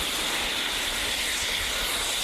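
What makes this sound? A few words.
steam locomotive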